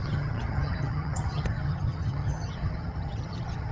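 Outdoor ambience: wind buffeting the microphone in an uneven low rumble, with a few faint bird chirps.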